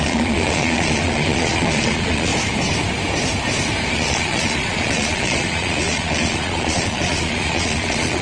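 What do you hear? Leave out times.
Passenger coaches of an express train passing close at speed: a loud, steady rush of wheels on rail with a regular clickety-clack of the wheels running over rail joints.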